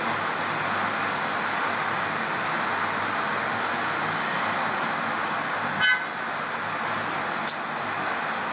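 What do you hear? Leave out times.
Steady background noise.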